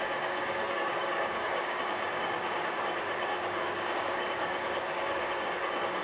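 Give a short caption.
Bridgeport Romi E-Z Path I CNC lathe running through its program: a steady machine hum with several constant tones, as the spindle turns and the carriage feeds slowly along the ways on a pass.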